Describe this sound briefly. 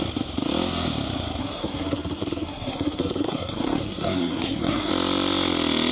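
Honda CRF450 supermoto's single-cylinder four-stroke engine heard from on the bike.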